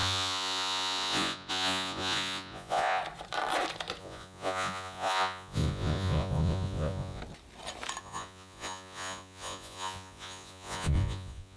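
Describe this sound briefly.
Workshop build sounds. First a drill drives screws into the wheel hub, among assorted clicks and knocks.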